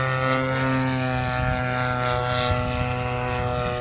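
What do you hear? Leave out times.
Radio-controlled scale model of the Dormoy Bathtub flying past, its motor and propeller making a steady pitched drone that rises and falls in pitch.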